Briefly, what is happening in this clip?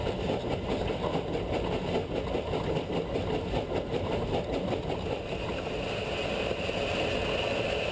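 Steam locomotive 487, a narrow-gauge K-36 2-8-2, running, heard from its front at the headlight: a loud, steady rush of running noise.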